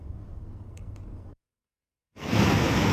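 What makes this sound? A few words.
floodwater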